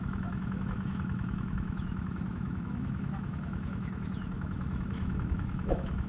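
Honda GP160 single-cylinder four-stroke engine driving a water pump, running steadily at idle. A short knock sounds about six seconds in.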